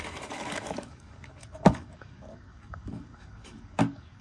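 A second of rustling, then two sharp thumps on the dock about two seconds apart, the second a little softer, with a few faint knocks between.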